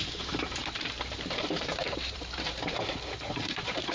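Young rats scrabbling over a cardboard box and the board beneath it: irregular light taps and scratches of small claws.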